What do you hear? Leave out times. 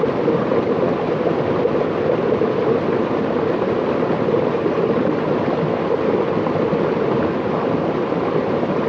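Small waterfall on a rocky stream: water spilling over a stone ledge and splashing into a shallow pool, a steady rushing.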